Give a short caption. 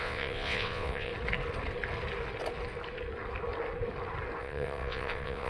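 Lauf Anywhere gravel bike rolling over hard-pack gravel with loose rocks.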